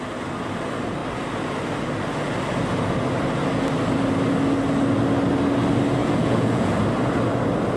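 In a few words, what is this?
car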